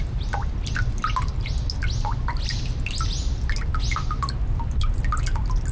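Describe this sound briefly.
Water of a shrine's temizuya purification basin dripping and splashing, many quick irregular drops, over a steady low rumble.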